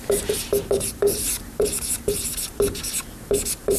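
Dry-erase marker writing on a whiteboard: about a dozen short squeaks and taps, one for each stroke of the pen.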